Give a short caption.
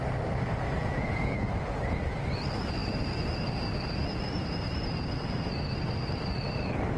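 Yamaha MT-09 motorcycle riding at steady speed on a wet road: a steady rush of wind and tyre noise over the engine.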